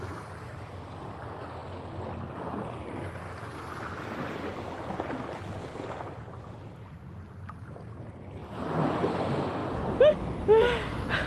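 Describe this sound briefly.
Ocean surf breaking on a beach.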